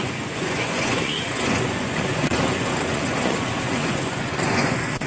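Inside the cabin of an express bus on the move: steady engine and road noise with a low rumble.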